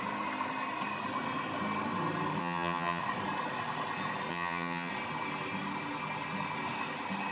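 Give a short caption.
Electric meat grinder running steadily as chocolate-dipped ice cream cones are fed through it and ground, with a few sharp cracks.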